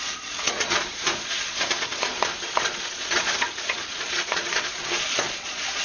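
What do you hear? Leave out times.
Egg fried rice sizzling in oil in a wok while a wooden spatula stirs and turns it. There is a steady frying hiss, with the rapid scraping strokes of the spatula running through it.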